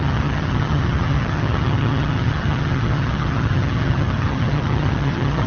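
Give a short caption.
Steady rush of a plaza fountain's falling water mixed with the low rumble of city street traffic.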